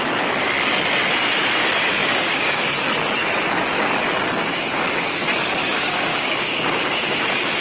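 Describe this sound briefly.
Many motorcycles riding together at speed, a loud, dense, steady din of engines.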